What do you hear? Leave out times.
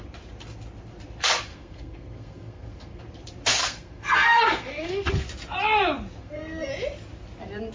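Plastic clicks and clacks of a Nerf blaster being worked by hand to clear a jam.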